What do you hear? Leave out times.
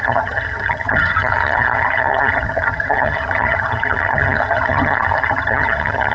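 Choppy lake water sloshing and splashing against the hull of a small wooden rowboat under way, with wind rumbling on the microphone.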